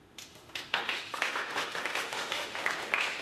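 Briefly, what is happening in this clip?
Audience applauding.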